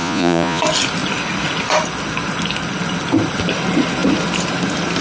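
Chopped vegetables frying in oil in a non-stick pot: a steady sizzle, broken by a few sharp clicks of a utensil against the pot, the loudest about a half and one and a half seconds in.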